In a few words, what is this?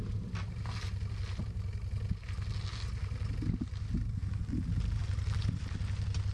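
car engine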